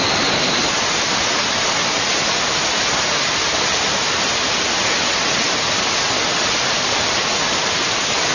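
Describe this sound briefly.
Jet engines of an F/A-18 Super Hornet running at high power on a carrier deck.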